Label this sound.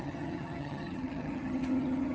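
car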